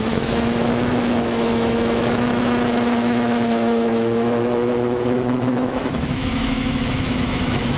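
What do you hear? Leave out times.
Multirotor drone's motors and propellers heard close up from the drone's own camera: a loud, steady buzz whose pitch shifts a little as the craft manoeuvres.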